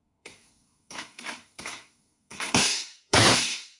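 High-voltage sparks cracking from an ion lifter's voltage multiplier supply of about 200,000 volts: about seven sharp snaps at irregular intervals, growing louder, with the loudest and longest near the end. The supply was overdriven from 28 volts of batteries instead of 24, which blew something in the multiplier.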